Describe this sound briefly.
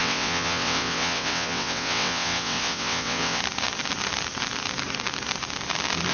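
Ground fountain firework spraying sparks: a steady hiss with fine, rapid crackling.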